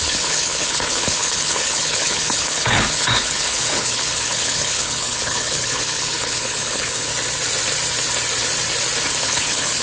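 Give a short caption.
Steady sizzling hiss of shrimp shells and chopped vegetables cooking in a stainless steel pot.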